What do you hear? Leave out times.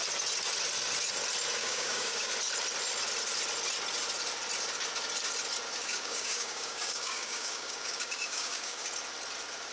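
Tractor engine running steadily under load while pulling a seven-body cohecho plough through the soil, with the implement rattling.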